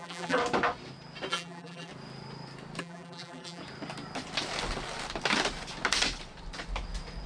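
Scattered knocks and rustles of handling, with a few brief high chirps and a low rumble starting about four and a half seconds in.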